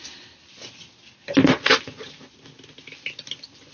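Plastic clicks from the parts of a clamp-on phone holder being handled and twisted together, with a short cluster of sharper clicks about one and a half seconds in.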